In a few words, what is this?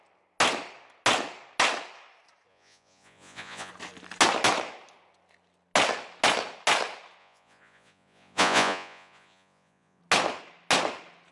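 pistol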